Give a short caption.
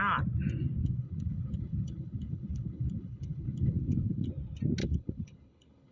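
Inside a moving car's cabin: a steady low rumble of engine and tyre noise.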